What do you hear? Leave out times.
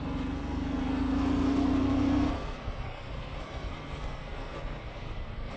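Royal Enfield Himalayan 450's single-cylinder engine running under throttle while riding, with wind and road noise.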